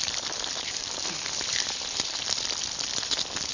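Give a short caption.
Meat and eggs sizzling in hot fat in a pan over a campfire.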